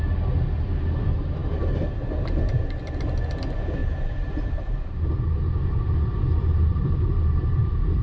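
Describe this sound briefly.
Running noise of a ZSSK WLAB sleeper coach heard inside its compartment.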